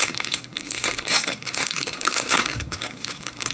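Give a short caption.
Foil wrapper of a trading-card pack being torn open and crinkled by hand.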